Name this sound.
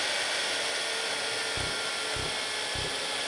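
chainsaw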